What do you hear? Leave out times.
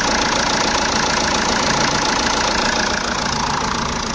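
Jeep Compass four-cylinder diesel engine idling steadily with a fast, even tick. It runs smoothly with a new alternator pulley fitted, free of the knocking rattle that the broken pulley had caused.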